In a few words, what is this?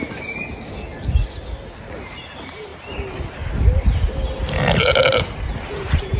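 sheep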